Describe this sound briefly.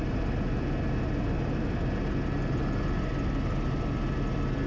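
Helicopter in flight heard from inside the cockpit: loud, steady rotor and engine noise with a constant whine of several fixed tones from the turbine.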